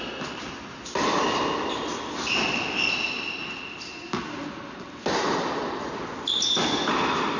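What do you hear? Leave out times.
Tennis rally.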